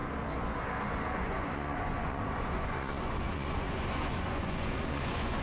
Wiewiórcza, Gdańsk, Poland - landing plane flyover, birdsong
LOM Mikrousi mounted binaurally, into a Tascam DR-100 mk3. An airliner jet landing at the nearby Lech Walesa Airport (GDN).
województwo pomorskie, Polska, 5 June